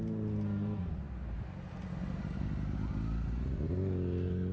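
Road vehicles' engines running as traffic drives through a roundabout: a steady engine drone that eases off about half a second in and picks up again about three and a half seconds in.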